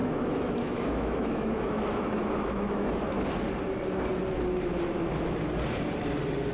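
Metro train heard from inside the passenger car while running: a steady loud rumble of wheels on rail with a low motor hum that drifts slowly down in pitch.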